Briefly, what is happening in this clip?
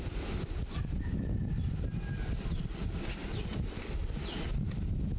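Wind buffeting the microphone.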